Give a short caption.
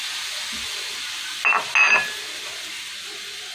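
Diced turkey breast and butter sizzling in a frying pan, a steady hiss that slowly fades.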